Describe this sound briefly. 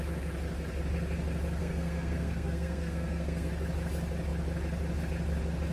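A motor running steadily, a low even hum like an engine at idle.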